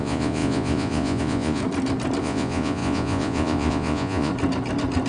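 Baby Lock Triumph 8-thread serger sewing at a steady speed: a fast, even ticking over a steady hum. It starts right at the beginning.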